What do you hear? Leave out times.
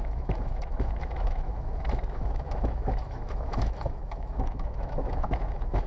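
First-generation Subaru Forester's flat-four engine running at low speed as the car crawls up a steep rocky track, heard inside the cabin with a heavy deep rumble. Frequent irregular knocks and clatters from the tyres and suspension going over rocks.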